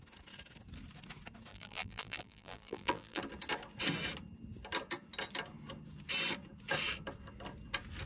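Hand ratchet and wrench working a 13 mm nut and bolt, clicking in short bursts, with light metal taps in between.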